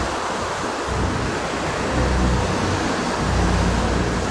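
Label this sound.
rain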